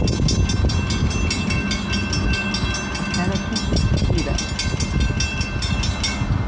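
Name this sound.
crossing bell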